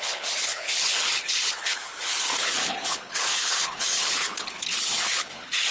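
Short, faint bursts of metal rubbing and scraping as a feeler gauge is slid between the rocker arms and valve stems of a six-cylinder Nissan diesel engine with the engine stopped, while the valve clearances are set.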